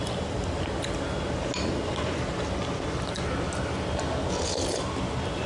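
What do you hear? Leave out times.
Close-miked eating sounds: mouth sounds of eating spoonfuls of chicken manchow soup, with scattered sharp clicks of a spoon against a glass bowl.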